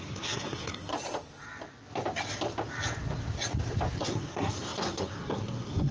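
Spatula scraping and knocking against a metal kadhai while stirring a thick, crumbly milk-powder and sugar-syrup mixture, in short irregular strokes.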